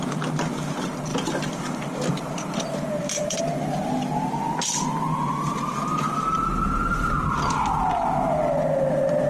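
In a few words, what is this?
siren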